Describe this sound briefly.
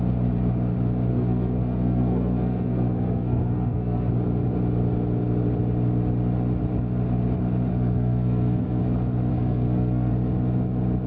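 BMW F800GT parallel-twin engine and exhaust at a steady cruise on the road, engine speed holding almost constant.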